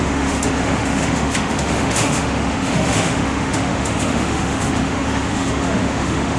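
A vehicle engine runs steadily with a constant hum, under short scrapes and clicks as the transformer's wooden pallet is slid across the truck's steel deck.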